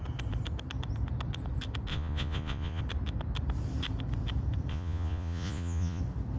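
Squirrel gnawing on food: a quick, irregular run of crisp clicks that thins out after about four and a half seconds, over a steady low background rumble.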